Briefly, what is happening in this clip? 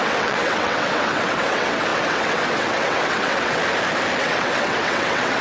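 Factory Five race car's engine heard onboard from the open cockpit.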